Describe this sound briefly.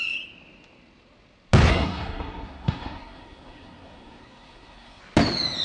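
Daytime fireworks display.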